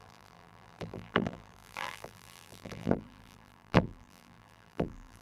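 A composite deck board being set down and fitted into place on wooden deck framing, knocking against it about six times. The sharpest knock comes about three and a half seconds in.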